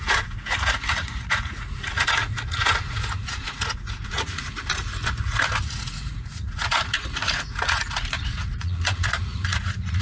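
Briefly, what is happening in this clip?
Plastic packaging of automotive blade fuses crinkling and small plastic fuses clicking as the packet is picked open and a fuse is taken out: a run of quick, irregular clicks and crackles.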